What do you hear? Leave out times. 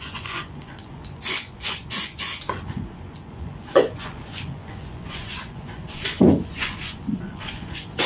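Spray-paint cans and a paper stencil being handled: scattered clicks and knocks.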